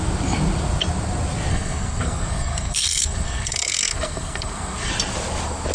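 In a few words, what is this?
ratchet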